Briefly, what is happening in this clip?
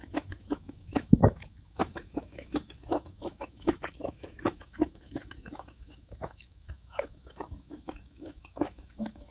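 A person chewing and crunching food, a dense run of small wet clicks and crunches.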